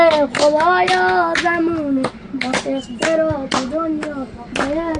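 Sharp hand claps, unevenly spaced at about two a second, over a voice singing long, bending notes.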